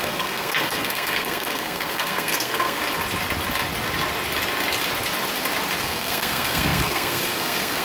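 Rain falling steadily, an even hiss, with one sharp tick about half a second in.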